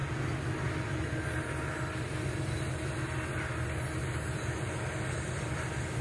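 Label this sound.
freight train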